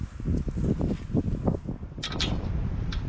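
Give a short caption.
Wind rumbling on the microphone, with scattered light clicks and taps of bolts and a steel body panel being handled.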